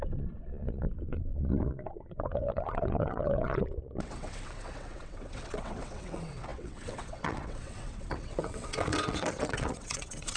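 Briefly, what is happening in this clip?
Water sloshing and splashing at a sailboat's hull, with irregular knocks and splashes as a hooked Spanish mackerel is gaffed and hauled aboard.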